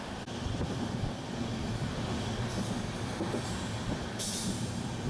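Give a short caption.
Moving diesel-hauled passenger train heard at a coach window: the steady running noise of wheels on rail over a low engine hum.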